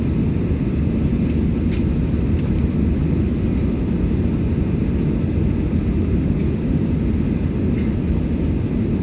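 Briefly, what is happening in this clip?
Steady low drone of an Airbus A320's engines and airflow heard from inside the passenger cabin, with a few faint clicks.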